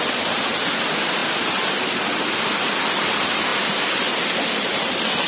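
Small waterfall pouring over rocks: a steady, even rushing hiss of falling and splashing water.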